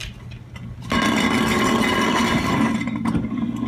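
Tin spinning top on a wooden floor: about a second in, a ringing metallic rattle starts suddenly as the top tips onto its rim, then slowly fades.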